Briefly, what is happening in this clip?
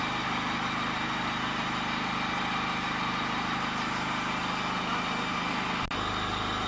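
Homemade horizontal bandsaw mill running on its 13 hp petrol engine, the band blade cutting through an old poplar log. A steady engine drone sits under the sawing noise, and the sound shifts abruptly several times.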